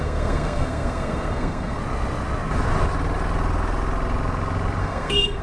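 KTM 390 Adventure's single-cylinder engine running under load on a steep uphill climb, with a short horn beep about five seconds in.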